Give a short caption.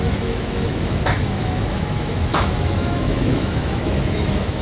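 Steady low background hum of a room, broken by three short, sharp clicks or taps.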